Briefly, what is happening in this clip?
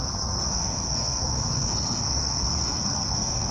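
Outdoor ambience of a steady high-pitched insect drone, with a songbird singing a few times.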